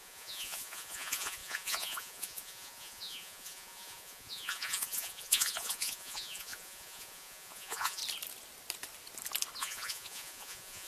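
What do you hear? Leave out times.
Water splashing and sloshing in a plastic bowl as hands wash sweet potatoes, rubbing and turning them in the water.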